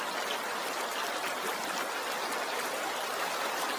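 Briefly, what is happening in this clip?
River water rushing steadily, an even flowing noise that neither rises nor falls.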